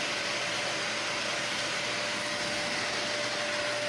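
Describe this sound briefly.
Dyson Ball Animal 2 upright vacuum cleaner running steadily, pulling air through its hose and wand with a narrow nozzle attachment over a wooden floor.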